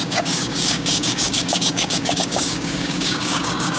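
Bounty paper towel rubbed briskly over an iPhone 7's aluminium back and edge, many quick scrubbing strokes with a few small clicks of fingers against the phone.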